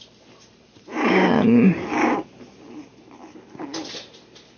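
Four-week-old Scottish terrier puppy growling in play-fighting. There is a rough growl of about a second and a half starting about a second in, then a shorter, fainter one near four seconds.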